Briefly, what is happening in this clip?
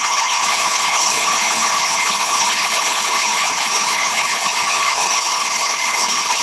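Large sawmill band saw running steadily while a log is fed into the blade: a steady whine over a hiss.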